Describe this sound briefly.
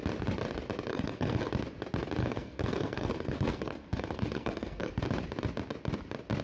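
Fireworks going off.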